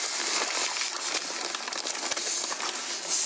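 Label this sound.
plastic bottles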